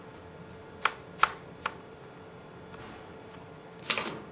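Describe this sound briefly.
Sharp plastic clicks and clacks of a netbook's case and battery pack being handled.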